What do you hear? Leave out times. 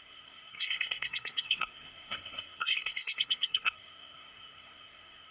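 Bald eagle calling.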